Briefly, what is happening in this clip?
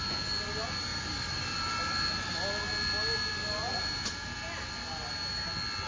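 Union Pacific Big Boy No. 4014, a 4-8-8-4 steam locomotive, standing under steam: a steady roaring hiss with several high, steady whining tones over it.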